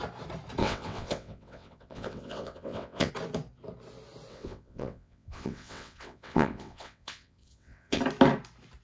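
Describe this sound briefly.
Cardboard blaster box and wrapped trading-card packs being handled: irregular rustling and scraping of the wrappers, with knocks as the packs are set down on the tabletop.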